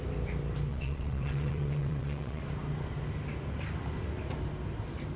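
Steady low rumble of street traffic, with a few light clicks of xiangqi pieces on the wooden board.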